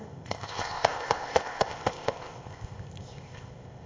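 Audience applause: a few sharp claps close to the microphone, about four a second, over a haze of clapping that dies away by about three seconds in.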